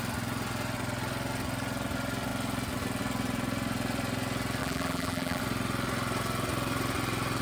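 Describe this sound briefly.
Small engine of a walk-behind power tiller (two-wheel tractor with rotary tiller) running steadily while the machine is manoeuvred by hand.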